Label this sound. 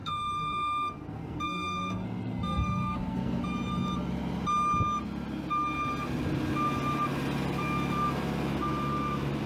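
backup alarm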